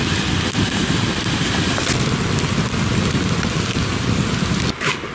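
Wood campfire burning with a steady rush and crackle, with a few sharp pops from the burning logs, under a hanging cooking pot; it ends about four and a half seconds in.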